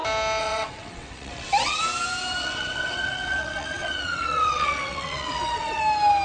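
Emergency-vehicle siren wailing: the pitch climbs over about two seconds, then falls slowly over nearly three, and starts climbing again at the end. It begins with a short, steady horn-like tone lasting about half a second.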